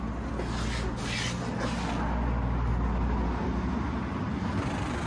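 The 1301cc V-twin of a KTM 1290 Super Adventure S running steadily at idle, a low even engine note, with a brief hiss about a second in.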